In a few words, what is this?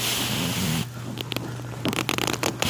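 fabric rustling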